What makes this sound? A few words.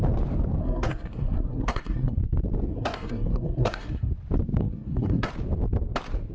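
pistol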